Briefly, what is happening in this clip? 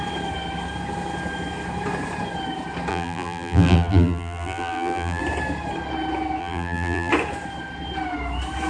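Knuckle-boom grapple loader on a trash truck at work: the diesel engine runs under a steady hydraulic whine that rises and falls slightly in pitch as the boom moves.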